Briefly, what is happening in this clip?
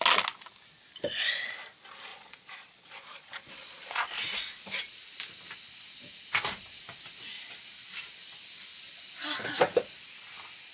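Hissing from food cooking in a pot, with utensil clicks and knocks.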